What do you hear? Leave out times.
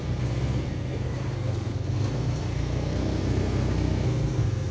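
ATV (quad bike) engines running steadily while riding a dirt trail.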